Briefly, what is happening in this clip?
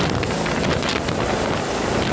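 Air ambulance helicopter running close by: a steady turbine whine over the rotor noise.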